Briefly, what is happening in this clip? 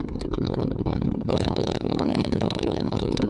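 Trail noise from a Rocky Mountain Element 930 mountain bike descending a dirt singletrack, picked up through a camera strapped to the bike: a continuous rumble of tyres rolling over dirt with frequent knocks and rattles as the bike runs over bumps.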